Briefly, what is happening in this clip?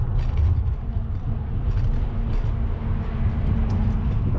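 Road traffic heard while riding a bicycle along a city street: a steady low rumble.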